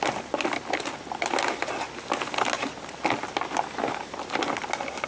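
Long spoon stirring freeze-dried beef stew rehydrating in boiling water inside a foil-lined Mountain House pouch: the pouch crinkles and the spoon scrapes in irregular short scratches and clicks.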